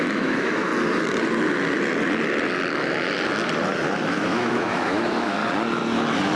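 Several motocross bikes racing on the track together, their engines revving up and down as they accelerate and shift.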